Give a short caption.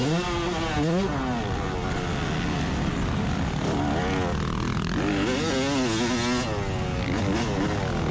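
Yamaha YZ250 single-cylinder two-stroke motocross engine being ridden hard. It revs up and drops back over and over.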